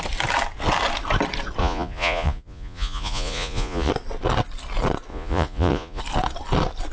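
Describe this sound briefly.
Ice being bitten and crunched between the teeth close to the microphone: a dense run of cracks and crunches from a clear ice shell and spoonfuls of its frosty crystals.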